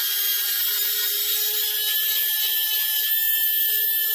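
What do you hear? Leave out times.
High-speed handheld rotary grinder running steadily with its burr cutting into the magnesium VW transmission case, grinding clearance for a 200 mm 12-volt flywheel. A steady high whine with a loud hiss over it, the pitch dipping slightly as the burr bites.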